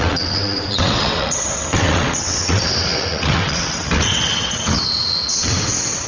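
Basketball dribbled on a hardwood court, bouncing about twice a second, with short high squeaks of sneakers on the floor in between.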